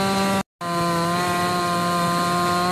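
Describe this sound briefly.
MIR 8500 gasoline chainsaw's two-stroke engine running at high revs while it cuts through a log, its pitch wavering up and down as the chain bites.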